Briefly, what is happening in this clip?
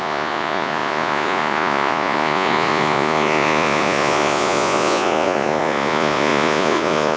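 Heavy lorries passing at speed on a motorway, a steady mix of tyre and diesel engine noise with a few faint droning tones.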